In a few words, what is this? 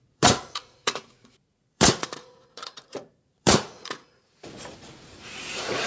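nail gun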